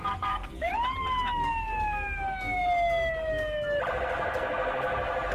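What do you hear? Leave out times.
Police car siren.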